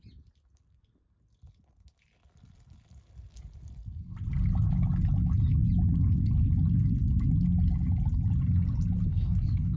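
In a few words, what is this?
rumble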